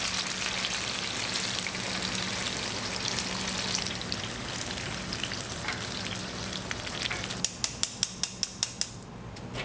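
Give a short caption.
Battered green peppers deep-frying in oil with a steady sizzle.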